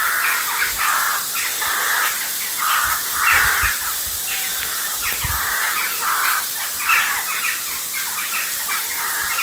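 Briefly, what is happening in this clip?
A flock of crows cawing faintly, many calls overlapping, as they gather to roost at dusk.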